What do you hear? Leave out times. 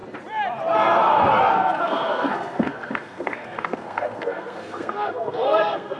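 Many voices shouting and calling out over one another, loud and overlapping throughout.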